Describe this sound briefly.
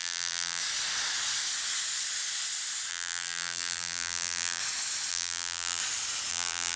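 0-4-0 saddle tank steam locomotive hissing loudly and steadily from its open cylinder drain cocks as it moves slowly, clearing condensed water from the cylinders.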